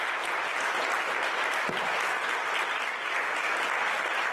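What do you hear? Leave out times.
Audience applauding: dense, steady clapping that holds at an even level without a break.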